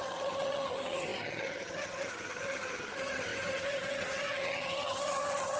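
Electric bubble blower's small motor and fan running with a steady buzzing whine, its pitch wavering slightly over a hiss of air. It cuts off suddenly at the end.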